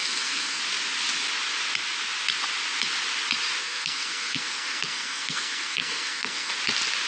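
A run of short, sharp clicks or taps, about two a second, starting about one and a half seconds in, over a faint steady hiss.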